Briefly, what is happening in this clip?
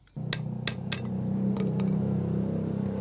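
Steel bicycle crank and chainring parts clinking as they are handled and fitted into the frame's bottom bracket.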